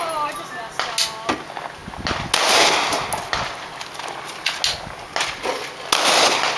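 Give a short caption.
Pistol shots fired one-handed through a stage of a shooting match.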